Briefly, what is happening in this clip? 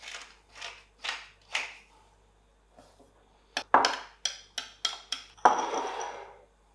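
A small metal spoon clinking and scraping against a small glass bowl while yogurt is spooned in and stirred with chopped parsley.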